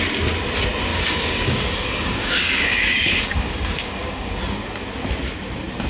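Low steady rumble of a train on a nearby track, with a brief high squeal about two and a half seconds in and a few sharp knocks on metal.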